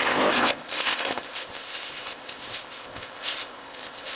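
Hand-work noise around the flywheel: a short, loud scraping rustle at the start, then a few faint clicks and taps.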